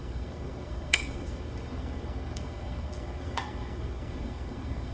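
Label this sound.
spatula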